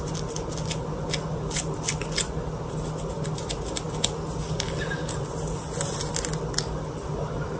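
A fine-tooth plastic comb scraping across a dry, dandruff-flaked scalp between braids, in a run of quick, faint scratches.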